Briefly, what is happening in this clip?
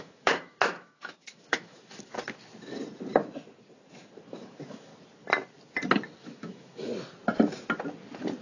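Irregular knocks, taps and clinks of objects being handled and set down during hand work.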